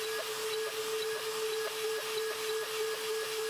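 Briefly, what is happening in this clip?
Mafell FM 1000 router spindle on a DIY CNC machine milling 5083 aluminium with an end mill: a steady high whine over a constant hiss.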